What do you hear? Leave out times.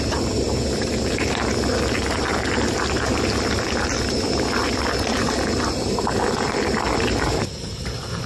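Pot of braised chicken sauce simmering, bubbling with many small pops and crackles.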